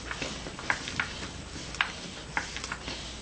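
Small homemade bellows-driven rotary air engine running, fed by a hand-pumped bellows air supply: faint light clicks and taps, irregular and roughly two a second, over a low steady hiss.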